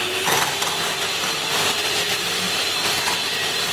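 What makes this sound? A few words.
hand mixer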